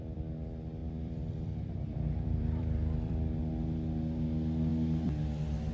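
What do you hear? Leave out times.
An engine running steadily.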